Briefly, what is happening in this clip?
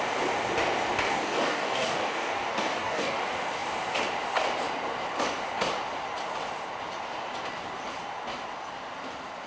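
Chichibu Railway 7500-series electric train pulling away from the platform.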